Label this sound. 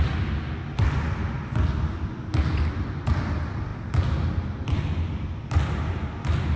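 basketball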